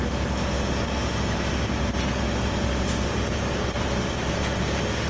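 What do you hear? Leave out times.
Mobile crane's diesel engine running under load while hoisting a silo, its engine speed shifting up and down several times as the lift is worked.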